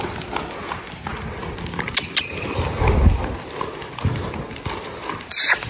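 Horse trotting on a lunge line over soft sand footing: muffled hoofbeats. Two sharp clicks come about one and a half seconds in, and a short, loud rush of noise near the end.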